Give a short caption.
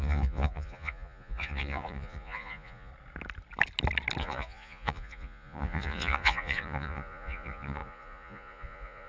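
Water sloshing and gurgling around an action camera dipped in the sea, with irregular bumps and knocks.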